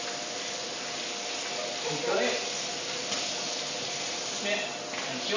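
Hand-held shower hose running with a steady spraying hiss, over a steady low hum.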